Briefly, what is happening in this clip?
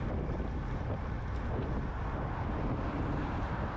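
Steady heavy wind rushing over the microphone of a camera on a road bike riding at speed, with road noise underneath.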